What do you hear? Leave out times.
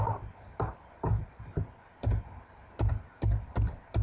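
About fifteen irregular sharp clicks and taps at a computer, from mouse buttons and keys, while working through menus and a list dialog.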